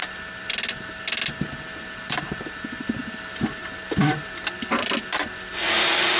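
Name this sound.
table saw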